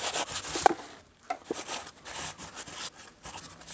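Gloved hand wiping red wood dye across a maple board: faint, irregular rubbing strokes with a few light ticks.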